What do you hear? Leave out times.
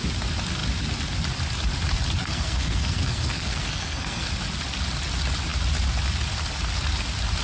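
Steady rain falling during a night thunderstorm.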